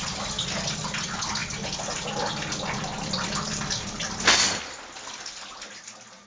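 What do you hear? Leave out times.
Shower water running steadily.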